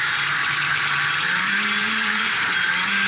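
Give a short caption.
Polaris Indy Sport 340 snowmobile's two-stroke engine running at a steady trail speed under a strong rushing hiss.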